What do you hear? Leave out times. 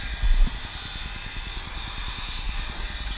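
Handheld electric heat gun running with a steady hiss, aimed at aluminium roof flashing.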